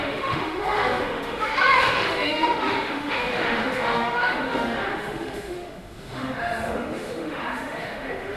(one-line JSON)
{"title": "stuttgart, rathaus, public exhibition", "date": "2010-06-20 13:50:00", "description": "visitor ambience at an exhibition on the 4th floor of the building\nsoundmap d - social ambiences and topographic field recordings", "latitude": "48.77", "longitude": "9.18", "altitude": "250", "timezone": "Europe/Berlin"}